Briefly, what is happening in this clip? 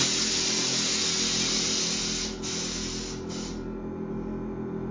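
Air-ride suspension on a Chevrolet C10 pickup hissing as its valves move air through the bags.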